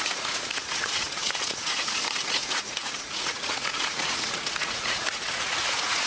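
Steady rushing wind noise on the microphone mixed with skis scraping over snow, heard while being towed uphill at speed on a surface tow lift.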